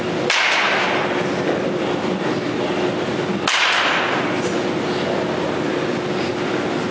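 A baseball bat striking pitched balls in batting practice: three sharp cracks about three seconds apart, over a steady noisy hum.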